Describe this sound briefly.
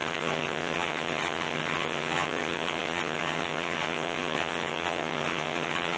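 Shallow rocky river running over and between boulders in small cascades and riffles: a steady rush of water with no change in level.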